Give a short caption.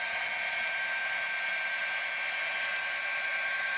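HO scale model trains running past: a steady whirring hum from the locomotive motors and wheels rolling on the track.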